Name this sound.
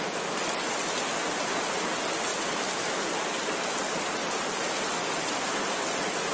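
rain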